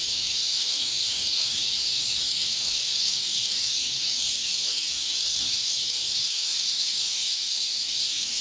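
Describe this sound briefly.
Dense chorus of cicadas buzzing in summer woodland, a steady high-pitched drone.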